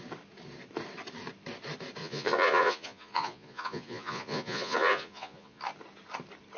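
Kitchen knives cutting cucumber and carrot on a plastic chopping board: a run of short taps and scrapes. Two brief pitched sounds come in, about two and a half seconds in (the loudest) and again about four and a half seconds in.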